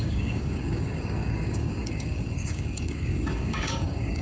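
Wind buffeting the microphone as a fluctuating low rumble, with a few faint clicks or rustles, the clearest shortly before the end.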